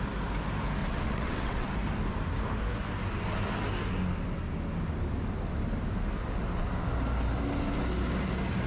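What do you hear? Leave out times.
Road traffic on a busy town high street.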